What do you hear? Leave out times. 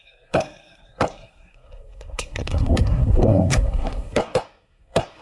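Semi-automatic pistol firing eight shots in two strings of four, with thin metallic ringing lingering after several of them, as from hit steel targets.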